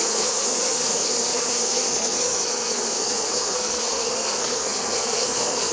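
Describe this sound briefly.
Honeybees buzzing steadily in a dense hum around an open nucleus hive that is full of bees: a populous, thriving colony.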